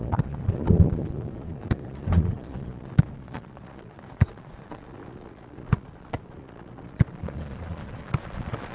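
Soccer ball repeatedly struck and caught: sharp thuds come about every half second to a second, over a steady low rumble.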